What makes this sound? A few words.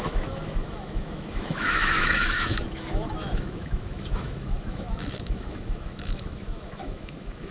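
fishing reel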